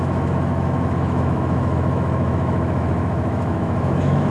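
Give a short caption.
The Detroit Diesel Series 60 engine of an MCI D4000 coach, heard from on board as the bus drives.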